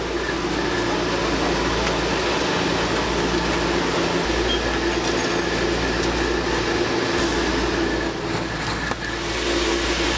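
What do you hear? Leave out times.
Steady, loud, deep mechanical rumble with a constant hum, like a kitchen machine or fan running.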